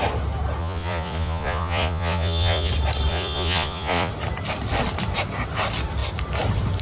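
Two German Shepherd puppies play-fighting, mouthing and scuffling at each other, with scattered short clicks and soft dog noises.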